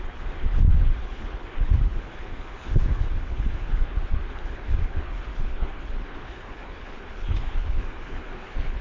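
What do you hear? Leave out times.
Steady hiss of an open microphone with irregular low rumbles and bumps, like breath or handling on the mic.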